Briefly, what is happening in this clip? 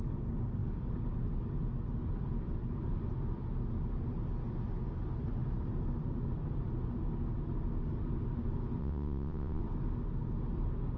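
A BMW 220d xDrive Gran Coupe driving steadily.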